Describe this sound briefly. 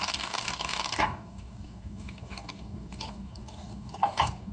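Eggs being beaten in a clear plastic measuring jug.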